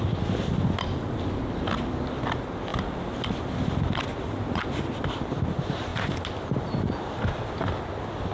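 Boots crunching and packing snow on and around a snow-covered stump, with sharp, irregular snaps and clicks about one or two a second over a low, uneven crunching.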